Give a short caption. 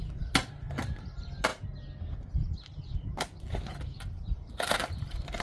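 Irregular crunching and knocking, a dozen or so short strokes at uneven intervals.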